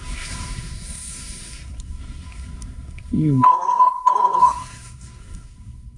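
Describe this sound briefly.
Two pairs of steady one-tone censor bleeps.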